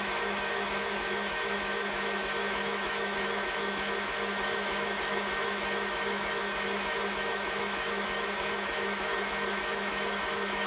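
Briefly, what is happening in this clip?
KitchenAid Heavy Duty K5SS stand mixer running with an empty bowl, a steady motor and gear whine.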